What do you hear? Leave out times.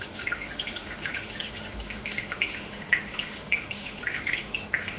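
Aquarium aeration bubbling: a dense, irregular patter of small bubbles popping and dripping at the water surface, over a steady low hum.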